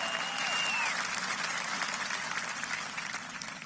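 Audience applauding, with a few cheering shouts in the first second, easing slightly near the end.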